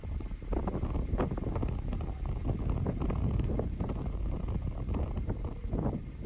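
Strong wind buffeting the microphone: a continuous, loud, low rumble with irregular gusty flutter.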